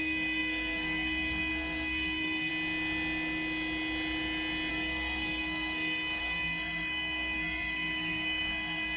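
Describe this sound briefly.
Mazak Integrex mill-turn machine's spindle running fast as a small end mill cuts the anvil, a steady whine of several fixed tones over a low hum.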